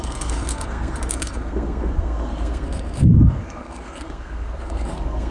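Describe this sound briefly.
Pencil scratching on paper in short sketching strokes, with a few brief dull thumps scattered through.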